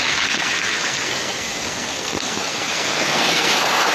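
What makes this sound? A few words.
ocean waves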